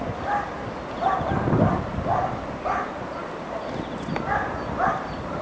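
A dog barking repeatedly, short barks about half a second apart in two runs with a brief pause between them, over a steady rush of background noise.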